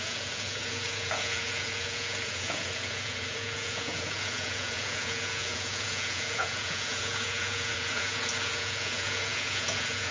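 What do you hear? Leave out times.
Bok choy stir-frying in hot oil in a nonstick wok, with a steady sizzle as a wooden spatula tosses it. A few light knocks come from the spatula striking the pan.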